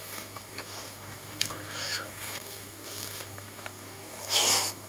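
Close-miked chewing and wet mouth clicks of someone eating rice with a soft, runny fried egg by hand. A louder half-second noisy burst comes about four and a half seconds in, over a steady low hum.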